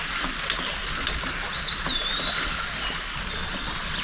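A steady, high-pitched insect drone over the low rumble of a bicycle rolling along a dirt trail. Two sharp clicks come about half a second in, and a short whistled bird call comes around the middle.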